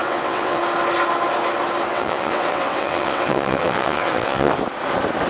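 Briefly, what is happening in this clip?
Garib Rath Express passenger train hauled by a WDM3A diesel locomotive crossing a girder river bridge.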